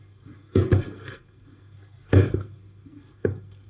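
A spoon stirring stiff dough in a plastic mixing bowl and knocking against the bowl: a few sharp knocks about a second apart.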